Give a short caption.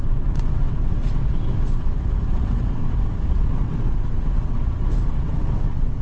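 Mercedes-Benz Actros SLT heavy-haul truck's diesel engine running steadily, heard from inside the cab, with a few light irregular clicks.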